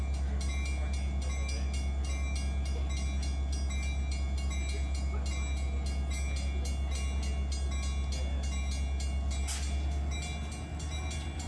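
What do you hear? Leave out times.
Metra commuter train standing at the station with its MP36-3S diesel locomotive running.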